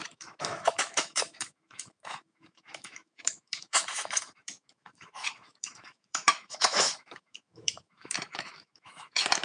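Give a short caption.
Close-miked eating of a fried fish head by hand: irregular bursts of wet chewing, lip smacking and crackly crunching, with fingers pulling the head apart between mouthfuls.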